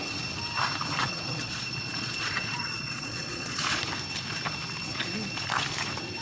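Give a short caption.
Outdoor forest ambience: a steady, high two-pitched insect drone throughout.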